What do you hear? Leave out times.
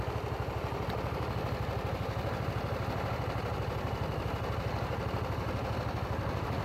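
Honda SES 125 Dylan scooter's 125 cc four-stroke single-cylinder engine idling steadily.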